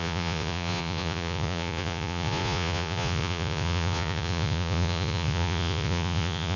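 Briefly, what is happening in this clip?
Steady low rumble of road traffic.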